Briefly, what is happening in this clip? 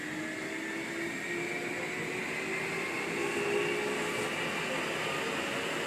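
Keikyu 800 series electric train's field-chopper traction motors and gears whining, several tones rising slowly and steadily in pitch as the train picks up speed, over running noise from the wheels and track.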